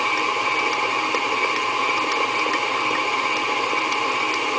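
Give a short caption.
KitchenAid Artisan stand mixer running with its wire whip through stiff cookie dough as flour is worked in: a steady motor whine with the whisk churning.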